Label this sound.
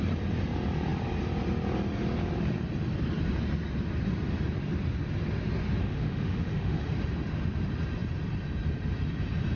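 freight train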